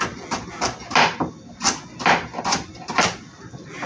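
Knife chopping carrots on a cutting board: about a dozen sharp chops, irregularly spaced at two or three a second.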